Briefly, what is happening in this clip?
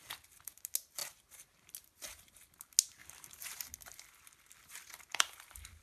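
A thick semi-foam slime being kneaded, pressed and folded by hand.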